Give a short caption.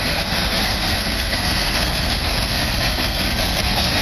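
Freight cars of a BNSF manifest train, mostly tank cars, rolling past: steel wheels on rail in a steady, loud rumble that does not let up.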